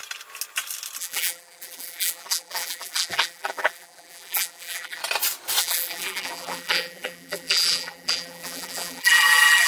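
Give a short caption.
Scattered small clicks, scrapes and rubs of hands fitting parts and driving a threaded insert into plywood.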